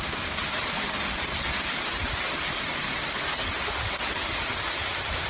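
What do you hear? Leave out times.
Steady heavy rain from a squall-line thunderstorm falling on a sidewalk, plants and mulch.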